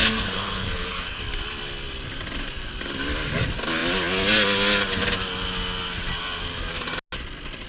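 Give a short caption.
Off-road racing motorcycle engine revving up and down again and again under changing throttle, over a steady rushing noise and a few short knocks.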